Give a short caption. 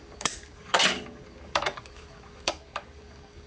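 Hand wire cutters snipping insulated copper electrical conductors to length, with the wires being handled: a string of sharp, irregular snips and clicks.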